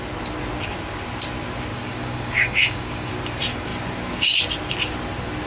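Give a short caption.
Plastic LEGO Technic beams and pins clicking and snapping together as a frame is put together by hand.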